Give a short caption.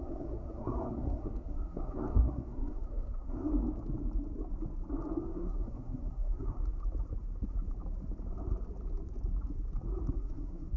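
Muffled underwater sound picked up by a submerged camera: a steady low rumble of moving water.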